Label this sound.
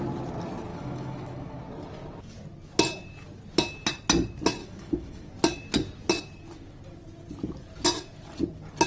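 steel bowl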